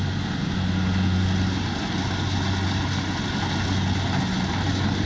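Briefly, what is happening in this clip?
Kubota DC70 rice combine harvester working in the paddy.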